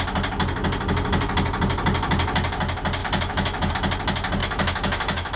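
Yanmar inboard marine diesel engine running steadily, with an even, fast diesel clatter.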